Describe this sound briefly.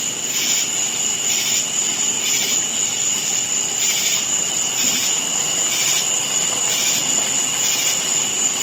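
Crickets chirping steadily in a high, evenly pulsing chorus, over a faint hiss from a pot of water at a rolling boil on an alcohol stove.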